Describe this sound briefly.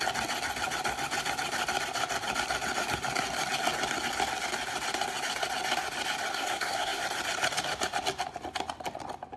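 Hand-cranked Tupperware Ice Shaver grinding ice cubes into fine snow-cone powder: a continuous rasping crunch of ice against the turning blades.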